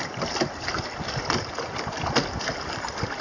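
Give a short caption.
River water rushing and splashing against an inflatable raft under way, with wind buffeting the microphone.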